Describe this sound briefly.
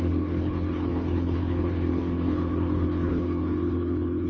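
A vehicle engine running at a steady, unchanging speed: a loud, even hum.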